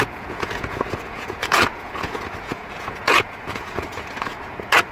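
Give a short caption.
A strip of paper scratch-off lottery tickets being torn apart along the perforations, one ticket at a time.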